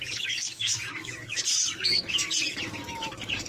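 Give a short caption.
A flock of budgerigars chattering together: a dense, continuous mix of many overlapping chirps and warbles.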